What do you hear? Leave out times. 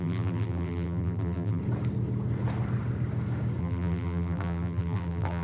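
A motor running steadily nearby with a low, unchanging hum, over wind noise, with scattered faint clicks.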